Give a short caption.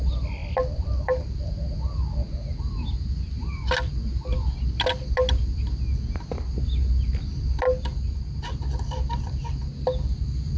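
Irregular sharp knocks, about twenty, each with a brief ringing note, over a steady high insect drone and a low wind rumble.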